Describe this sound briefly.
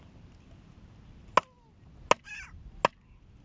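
Repeated sharp chopping strikes splitting a firewood log into kindling.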